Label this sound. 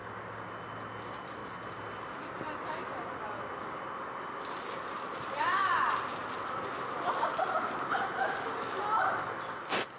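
pouring beer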